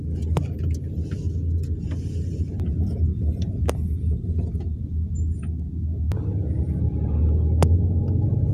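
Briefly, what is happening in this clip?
Steady low rumble of a car's engine and road noise heard from inside the cabin, with a few scattered sharp clicks.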